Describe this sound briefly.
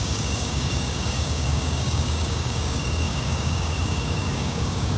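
Steady outdoor background noise, a high hiss over a low rumble.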